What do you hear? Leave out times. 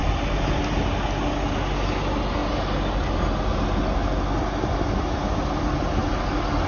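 Heavy diesel engines of an excavator and dump truck running steadily at a work site.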